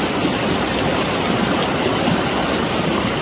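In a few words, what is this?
river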